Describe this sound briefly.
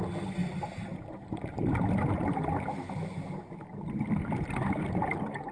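Scuba regulator exhaust bubbles heard underwater.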